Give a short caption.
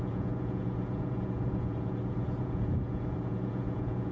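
A steady, low mechanical hum that keeps an even pitch.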